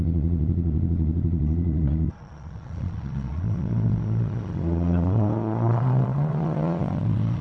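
Scion FR-S's FA20 flat-four, fitted with an unequal-length header, idling close by with a steady rumble that cuts off about one and a half seconds in. After that an engine is heard in the distance accelerating, its revs climbing for several seconds, then dropping and pulling again near the end.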